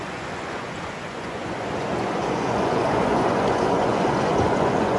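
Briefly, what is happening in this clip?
Creek water flowing in a steady rush.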